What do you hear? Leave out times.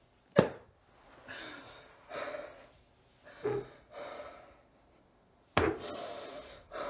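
A man crying in anguish: ragged, gasping breaths and choked sobs.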